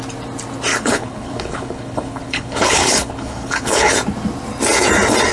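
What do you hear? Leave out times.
Eating sounds: chewing mouthfuls of raw bluefin tuna sashimi in several short noisy spells.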